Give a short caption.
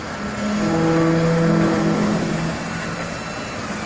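Steady rush of a fast ferry's engines and the churning wash at its stern as it holds against the quay with its ramp down.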